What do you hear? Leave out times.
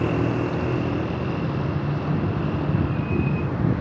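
Road traffic heard from a moving vehicle: engine hum and tyre noise.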